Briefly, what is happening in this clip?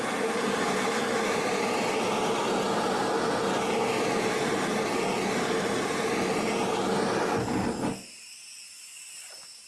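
Handheld gas torch burning with a steady rushing roar as its blue flame preheats an aluminum tube for TIG welding.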